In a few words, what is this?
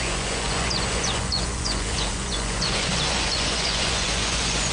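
bird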